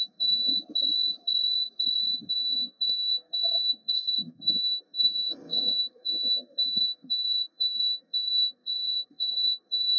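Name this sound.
beeping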